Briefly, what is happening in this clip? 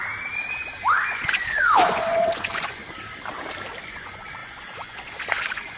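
Wet forest ambience.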